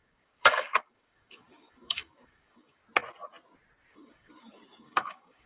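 A few sharp, separate clicks, four in all and seconds apart, over faint background noise.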